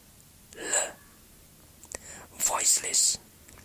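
A voice whispering separate English speech sounds in Received Pronunciation: one short whispered sound about a second in, then a longer, louder one with sharp onsets around three seconds in.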